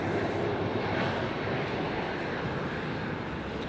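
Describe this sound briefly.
Porsche Boxster S 3.2-litre flat-six idling steadily through its twin exhaust, growing gradually fainter.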